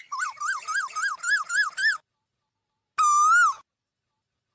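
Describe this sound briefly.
Asian koel calling.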